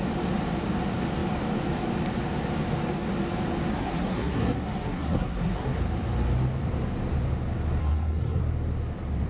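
Inside the cabin of a New Flyer Xcelsior XN60 articulated natural-gas bus: steady engine and cabin noise while waiting at a red light. About five and a half seconds in, the engine's low rumble grows as the bus pulls away.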